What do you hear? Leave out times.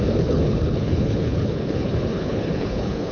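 Ocean surf washing over shoreline lava rocks, with wind rumbling on the microphone.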